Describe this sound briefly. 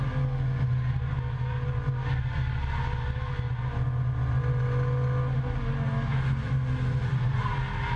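Volvo 855 race car at speed on track, heard from inside the cabin: a steady loud engine drone mixed with road and wind noise. A wavering higher whine comes and goes through the corners.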